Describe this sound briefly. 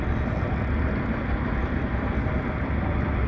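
Steady rushing noise aboard a small boat at sea.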